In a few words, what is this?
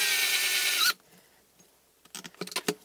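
drill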